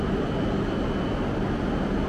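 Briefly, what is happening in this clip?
E6 Komachi Shinkansen train creeping slowly along the platform to couple with a waiting E5 Hayabusa, a steady running noise under the station roof.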